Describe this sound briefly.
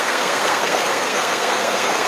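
Shallow forest stream running over rocks: a steady rushing of water, with a thin, steady high-pitched tone above it.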